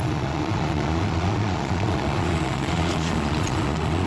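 A steady low mechanical hum with no change in level.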